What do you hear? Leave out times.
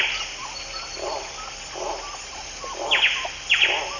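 Amazon rainforest soundscape.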